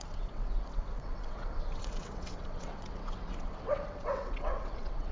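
Crackling and tearing of crisp roast lamb skin and bone being pulled apart at the start. Then a pet animal gives several short, high calls in a row over the second half.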